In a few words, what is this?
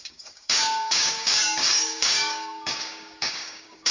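gunshot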